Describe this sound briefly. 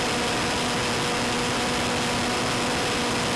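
Electric motor and propeller of a ParkZone F4U Corsair RC airplane running in flight, heard from a camera on the plane: a steady motor whine over a loud rush of air.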